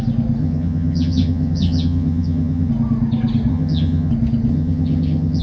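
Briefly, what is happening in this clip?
A small engine running steadily, a low, even drone with a fast pulse.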